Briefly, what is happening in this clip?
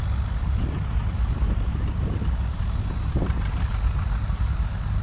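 Small pulling tractor's engine running hard under load as it drags a weight-transfer sled down the track.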